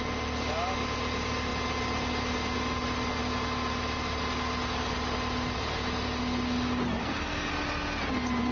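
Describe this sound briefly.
Flatbed tow truck's engine idling steadily, a constant low hum whose pitch steps up and down a few times.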